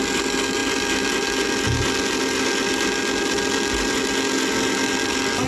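Small battery-powered motor of an EggMazing Mini egg decorator running steadily, spinning an egg, with a steady hum. A soft bump about one and a half seconds in and a louder one near the end.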